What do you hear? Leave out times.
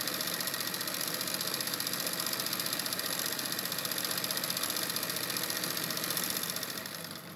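Sewing machine doing satin-stitch machine embroidery, its needle running fast and steadily.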